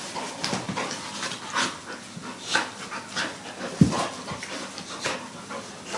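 Two dogs play-wrestling on a rug, panting and snuffling irregularly as they grapple, with a single knock about three and a half seconds in.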